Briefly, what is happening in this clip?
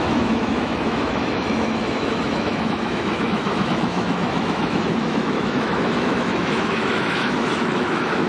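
Santa Fe 3751's chime steam whistle blowing as the steam locomotive approaches.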